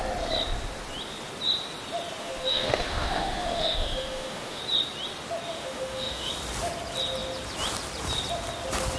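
Forest ambience with birds chirping: short high chirps repeat about once a second over a steady outdoor background. Two brief louder sounds stand out, at the start and about two and a half seconds in.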